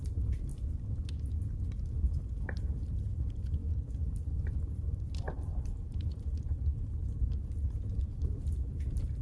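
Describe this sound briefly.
Wood fire burning in a fireplace.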